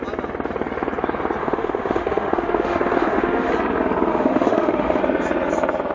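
Military helicopter flying overhead, its rotor blades giving a steady rapid chop that grows slightly louder.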